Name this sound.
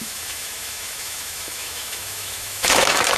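shredded cheese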